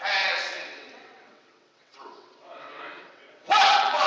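A man preaching in loud, drawn-out, half-sung shouts, one just after the start and one near the end, each trailing off in the room's echo, with a quieter phrase between.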